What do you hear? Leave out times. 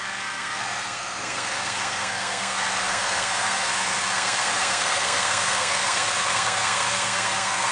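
Motors of a homemade six-axis motion-control camera rig running as they drive the camera to its next position: a steady whine of several tones over a hiss.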